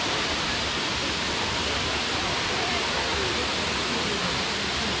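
Waterfall: water rushing over a bedrock slab and cascading down, a steady, even rush.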